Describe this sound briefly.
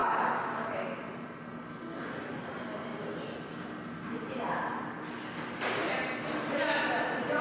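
Indistinct voices talking, echoing in a large hall, with a few sharp clicks.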